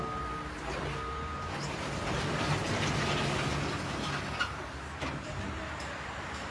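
Caterpillar 962K wheel loader's Cat C7.1 diesel engine running as the machine drives across dirt, getting louder and rougher for a second or two near the middle.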